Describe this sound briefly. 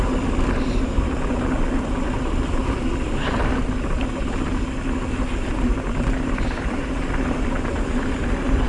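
Mountain bike rolling fast downhill on a dirt fire road: steady wind rush on the microphone and tyre rumble, with a few brief rattles.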